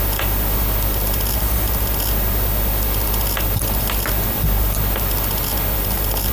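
A handful of short, sharp computer-mouse clicks, scattered and mostly near the middle, over a steady low electrical hum and hiss.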